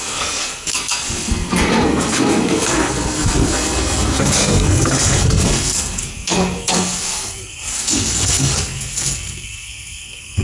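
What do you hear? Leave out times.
Small electric passenger elevator (320 kg, 1 m/s): scattered clicks and rustles as a person steps into the car and presses a floor button.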